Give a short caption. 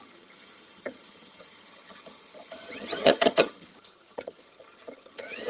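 Cordless drill-driver driving screws into the steel concealed cup hinges of a wooden cabinet door, in about five short bursts, each a rising whine as the motor spins up, with sharp clicks.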